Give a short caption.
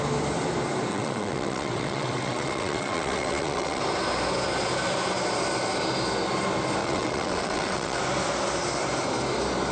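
Class 800 'Azuma' bi-mode train passing slowly under diesel power, a steady hum of its underfloor engines and running gear.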